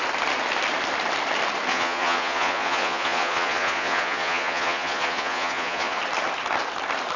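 Audience applauding steadily, the clapping starting to die away near the end.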